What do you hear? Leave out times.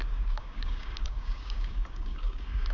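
Small waves lapping and slapping against the hull of a board on the sea, in many short irregular splashes, over a steady low rumble.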